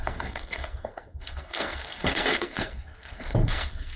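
Plastic shrink wrap being torn and crinkled off a sealed trading-card hobby box: a run of crackles and sharp crinkles, loudest about two seconds in and again near the end.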